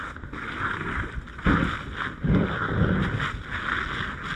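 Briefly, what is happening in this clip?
Fire hose handline nozzle flowing water, a steady rushing hiss that wavers in strength.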